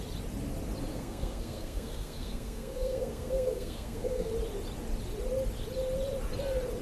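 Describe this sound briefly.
Pigeons cooing in a long run of repeated low, rounded coos, with small songbirds chirping faintly in the dawn chorus.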